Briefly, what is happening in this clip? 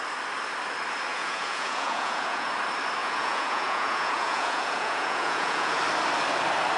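Cars passing one after another on a rain-wet street.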